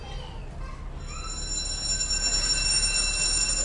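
Ferry alarm sounding a steady high tone that starts about a second in, over the low rumble of the ship. It is a false alarm, set off by a slight electrical fault.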